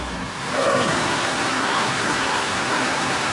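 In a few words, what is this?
tractor engine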